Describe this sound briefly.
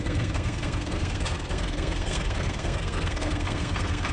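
UTB U445 DT tractor's diesel engine running steadily at low revs, heard from inside the cab.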